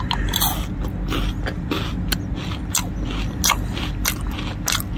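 Biting and chewing a KitKat chocolate-coated wafer finger: about six sharp crunches of the crisp wafer with softer chewing between them, fading out at the end.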